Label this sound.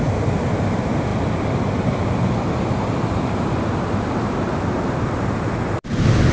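stream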